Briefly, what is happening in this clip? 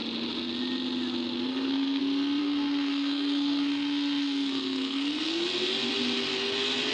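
Pulling tractor's engine at full throttle under load, dragging a weight-transfer sled down the track.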